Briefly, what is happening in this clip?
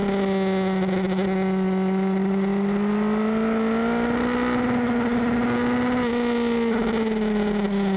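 Yamaha R1 inline-four sportbike engine running hard at speed, heard from on board.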